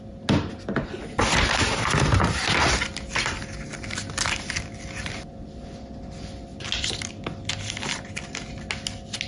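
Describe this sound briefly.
Foil cosmetic sample sachets and a paper envelope being handled, crinkling and rustling.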